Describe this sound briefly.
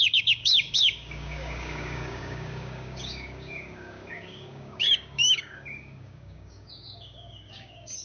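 Orange-headed thrush singing.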